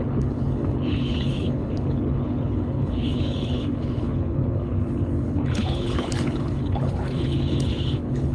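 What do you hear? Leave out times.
A boat's motor idles with a steady low hum.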